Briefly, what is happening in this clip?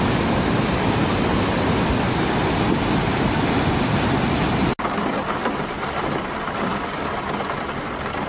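Muddy floodwater rushing in a steady, loud noise.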